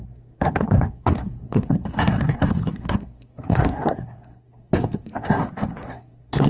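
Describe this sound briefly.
Small stones clacking and knocking as they are handled and set down among a cup and a wooden tray, with rustling handling noise between the knocks.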